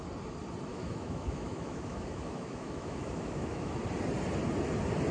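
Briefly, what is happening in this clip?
Ocean surf.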